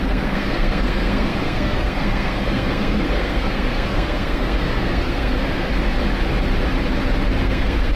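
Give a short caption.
Steady background hiss and low hum from an open microphone.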